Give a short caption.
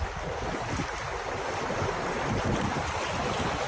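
Shallow creek flowing over rocks, with wind buffeting the microphone in a few low thumps.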